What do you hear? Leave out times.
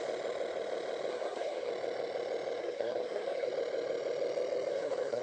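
Radio-controlled model construction trucks running: a steady motor and engine noise that swells and eases slightly.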